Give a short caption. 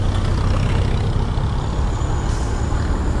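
Steady engine and road rumble of vehicles driving at speed on a highway.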